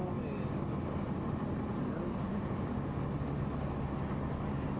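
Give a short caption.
Steady road and engine noise inside a car cruising at highway speed, with a low hum running throughout.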